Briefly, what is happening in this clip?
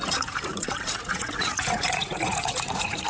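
A thin stream of water from a small tube running steadily onto a toy backhoe loader and splashing into a shallow puddle.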